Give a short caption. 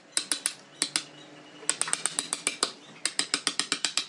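Wood chisel struck repeatedly, chopping out the waste between saw kerfs in a tree stump.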